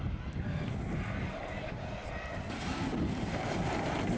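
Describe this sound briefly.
Rally car engine revving hard through the gears.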